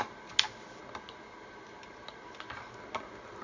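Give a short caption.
Plastic balls clicking and clattering in a clear plastic circular track toy as cats bat at them with their paws, in irregular bursts of rattling.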